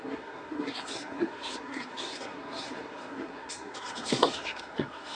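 Wooden spoon stirring pureed strawberries and powdered pectin in a saucepan: a quick run of soft scrapes against the pot, with two sharper knocks of the spoon on the pot near the end.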